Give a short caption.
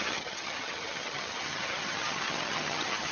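Heavy rain falling steadily during a thunderstorm.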